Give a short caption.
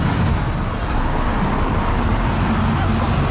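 City street traffic: a vehicle engine running close by with a steady low hum under the general road noise.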